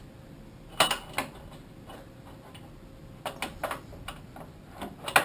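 Scattered sharp metal clicks and knocks as a motorcycle's unbolted rear shock absorber is worked free of the frame and linkage, the loudest knock near the end.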